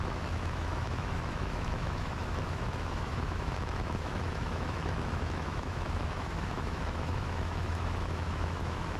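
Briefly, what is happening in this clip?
Heavy rain pouring steadily onto wet paving, an even, unbroken hiss of splashing drops.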